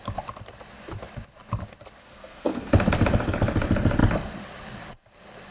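Computer keyboard typing: a string of keystroke clicks, with a quicker, louder run of keys about two and a half seconds in.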